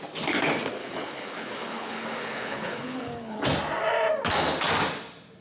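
A hard-shell suitcase knocking as it is handled, then a hotel room door creaking and swinging shut with two heavy thuds about four and a half to five seconds in.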